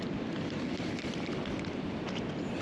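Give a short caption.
Steady wind noise over open ice.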